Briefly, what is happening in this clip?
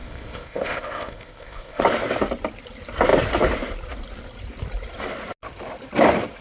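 Irregular rustling and scraping of thin bamboo strips being pulled and wrapped around a bundle of bamboo poles, with a few sharp clicks of bamboo knocking.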